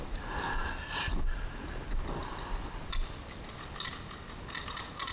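Muffled rustling and knocks of handled gear, then a scattering of short, sharp clicks, several in quick succession near the end.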